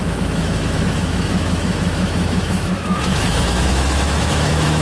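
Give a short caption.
Diesel train's engine running with a steady low throb, growing louder as it draws near.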